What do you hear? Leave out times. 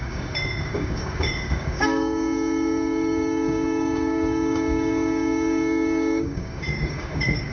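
Locomotive horn blowing a grade-crossing signal.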